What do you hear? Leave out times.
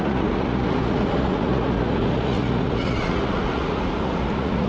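Kenworth T909 grain truck's diesel engine approaching and slowing.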